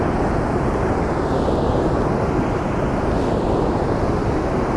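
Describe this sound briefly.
Steady rushing noise of water running through the dam, with wind on the microphone.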